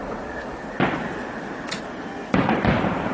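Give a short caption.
Aerial firework shells bursting in a display.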